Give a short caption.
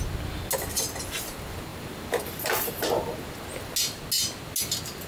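Camping gear being handled: canvas and nylon bags rustling and shifting, with small hard clicks and clinks in bursts.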